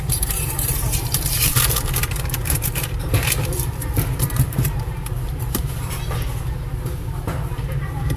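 Crackling and clicking of an OPPO A53's battery and its plastic adhesive film as it is peeled up and lifted out by hand, densest in the first few seconds, then thinning to light handling ticks.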